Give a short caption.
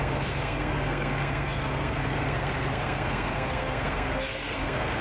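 Steady, loud engine and machinery noise of a heavy military truck in an aircraft's cargo hold.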